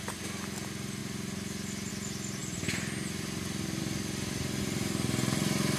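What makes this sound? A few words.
lawn tractor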